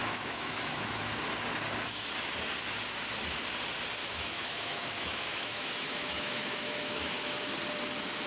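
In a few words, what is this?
factory machinery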